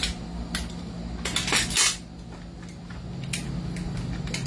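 Gas-powered airsoft M4A1 carbine being worked and fired on single shot: a series of sharp mechanical clicks, with one louder shot about two seconds in.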